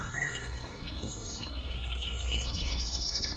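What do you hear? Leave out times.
Small birds chirping and calling.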